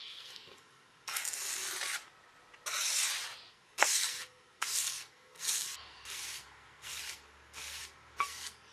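A sheet of abrasive paper rubbed by hand over an etched Damascus steel axe head to polish it. It starts with two longer rasping strokes about a second in, then goes on in quicker short strokes at about one and a half to two a second, with a few sharp ticks.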